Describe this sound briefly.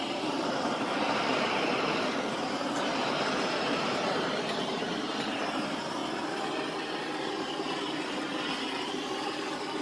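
Blowtorch flame burning with a steady hiss, used to singe loose rabbit fluff off wire-mesh cages and metal nest boxes.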